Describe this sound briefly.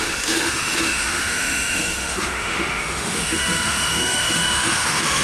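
Traxxas E-Maxx electric RC monster truck whining, its pitch rising and falling with speed, over the rumble of its tyres and the wagon's wheels rolling on asphalt as it tows a Radio Flyer wagon.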